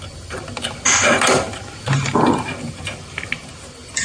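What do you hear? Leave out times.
Scattered light metallic clicks and knocks as a gas pipe and its nut are worked into place against a combi boiler's gas valve and metal mounting plate.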